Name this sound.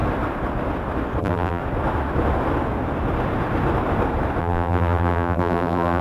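fireworks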